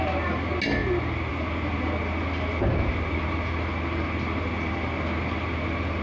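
A metal ladle knocks sharply twice against a large metal cooking pot, about a half and two and a half seconds in, over a steady low hum.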